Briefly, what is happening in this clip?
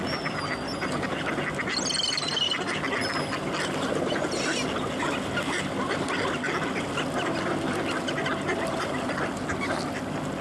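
A large flock of mallards quacking continuously in a dense, overlapping chorus. Short high thin calls of other birds break through now and then.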